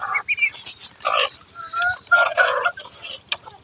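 Poultry calling: a handful of short, separate calls, one with a clear pitch about two seconds in.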